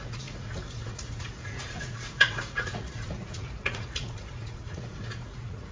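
Wooden spoon stirring thick chili in an enamelled Dutch oven: soft scraping with scattered light knocks against the pot, the sharpest about two seconds in, over a steady low hum.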